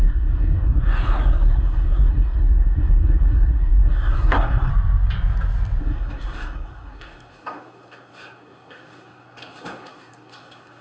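A loud, low rumbling drone that fades away about six and a half to seven and a half seconds in, followed by a few faint knocks and clicks.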